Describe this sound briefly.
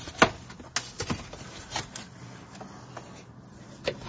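A galah cockatoo chewing, scratching and tearing at a cardboard box with its beak. The box gives dry, irregular crackles and scrapes that come in busy clusters, heard from inside the box.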